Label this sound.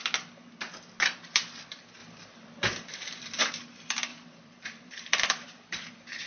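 water tap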